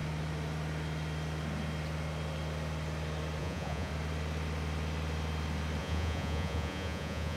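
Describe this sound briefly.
Steady low engine drone, like a vehicle or machine idling, with a faint high whine held over it.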